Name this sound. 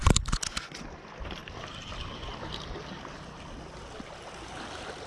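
handling noise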